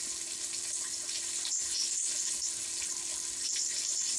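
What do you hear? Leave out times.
Flour-dredged chicken breast fillets searing in hot olive oil in a deep pot: steady sizzling with scattered crackles and pops.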